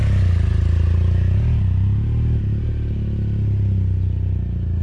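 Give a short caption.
BMW GS adventure motorcycle pulling away and being ridden slowly around a cone course.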